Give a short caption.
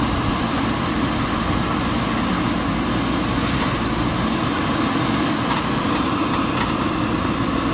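JCB 3DX backhoe loader's diesel engine running steadily while the backhoe arm digs and moves earth, with a few sharp clanks.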